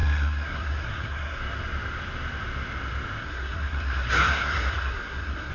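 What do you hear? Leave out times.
Street background noise.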